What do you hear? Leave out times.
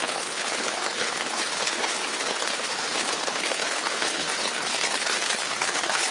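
Steady heavy rain falling on grass, leaves and yard, a constant even hiss.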